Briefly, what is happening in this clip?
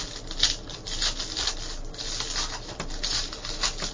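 Crinkling and crackling of a trading card pack's wrapper as it is torn open and peeled off the cards, in a quick, irregular run of crackles.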